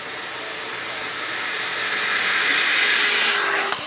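Zipline trolley pulleys whirring along the steel cable. The whir grows steadily louder as the rider comes down the line, then drops off with a sharp click just before the end.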